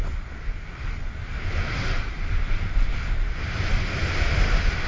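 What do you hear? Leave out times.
A splitboard carving through powder snow.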